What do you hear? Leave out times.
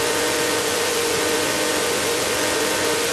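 Cessna light aircraft's piston engine running at low power while the plane taxis, a steady hiss with a low wavering hum.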